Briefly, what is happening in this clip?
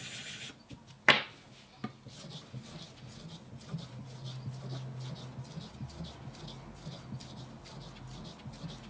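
Steel blade of a Japanese kitchen knife rubbed back and forth on a wet whetstone.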